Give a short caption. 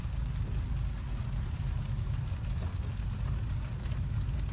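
Garlic chive cakes sizzling steadily as they fry in shallow oil on a large flat round griddle, over a low rumble.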